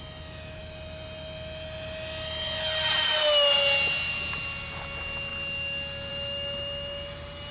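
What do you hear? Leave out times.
Electric ducted fan of a small Depron foam RC jet whining in flight, its pitch stepping up and down with the throttle.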